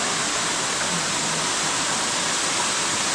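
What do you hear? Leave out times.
Steady rushing of water from a small waterfall spilling into a pool, an even hiss with no break.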